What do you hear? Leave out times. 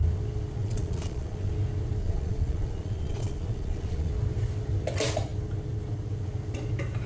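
Steady low hum of a running kitchen appliance, with a faint constant tone in it, broken by a handful of sharp clicks and knocks.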